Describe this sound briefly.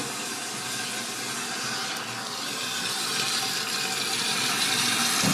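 Kohler Wellworth toilet tank refilling through a Mansfield tilt-style fill valve.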